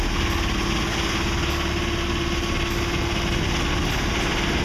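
Sailboat's auxiliary engine running steadily, a constant hum and low rumble, under an even rushing noise of wind and water.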